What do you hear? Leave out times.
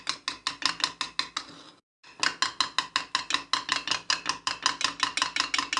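An egg being beaten in a bowl: a utensil clicks against the bowl in fast, regular strokes.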